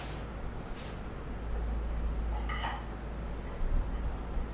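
Ceramic dinner plates clinking on a marble floor as a plate is set down, with a bright ringing clink about two and a half seconds in and another near the end. A short rustle comes at the start.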